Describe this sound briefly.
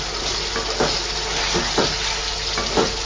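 Thick masala sizzling in a metal pan while a wooden spatula stirs and turns whole boiled eggs through it, with a steady frying hiss and scattered taps and scrapes of the spatula against the pan.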